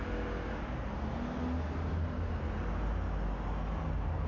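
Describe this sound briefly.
City street ambience: a steady hum of road traffic with a low rumble underneath.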